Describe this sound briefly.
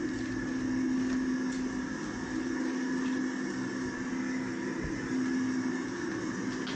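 Steady electrical hum of powered plant equipment, a sign that the building still has power, with a few faint clicks from footsteps.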